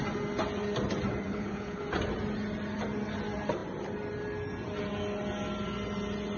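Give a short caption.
Hydraulic metal-chip briquetting press running: a steady hum from its hydraulic power unit, with irregular sharp clicks and knocks as the press works.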